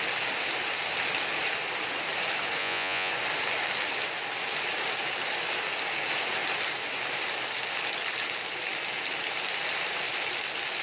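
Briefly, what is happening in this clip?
Steady rain falling, an even hiss of water with no let-up.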